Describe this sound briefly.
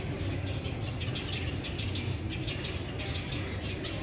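A nesting colony of black-crowned night herons calling from a tree: a dense, rapid chatter of squawks and clicks that keeps on without a break, over a steady low hum.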